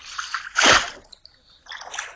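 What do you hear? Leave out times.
Shallow river water splashing and sloshing as people wade through it and plunge a bamboo polo fish trap: a string of separate splashes.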